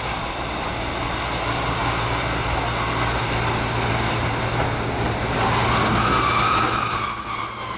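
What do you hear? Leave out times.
SNCF X2800 diesel railcar approaching and growing steadily louder, its engine giving a steady low hum.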